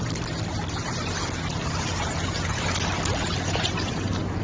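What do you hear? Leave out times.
Water splashing and lapping at the shore.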